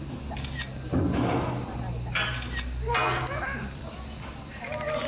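Steady high-pitched drone of cicadas in full summer chorus.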